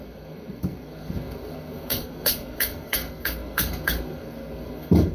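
A mallet tapping the rotor down into a Mercury outboard distributor: about seven light, sharp taps at roughly three a second, then two heavier knocks near the end.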